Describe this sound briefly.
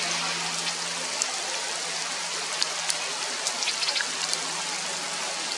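Steady outdoor hiss with a few short, high bird chirps.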